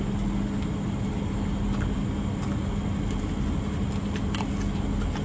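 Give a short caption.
Steady low hum and rumble with a constant droning tone, from a machine or motor running, with a few faint clicks now and then.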